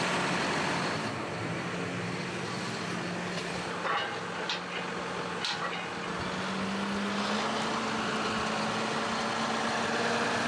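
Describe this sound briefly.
John Deere tractor's diesel engine running steadily.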